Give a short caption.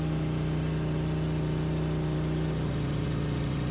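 Sawmill engine running steadily while sawing a hemlock log.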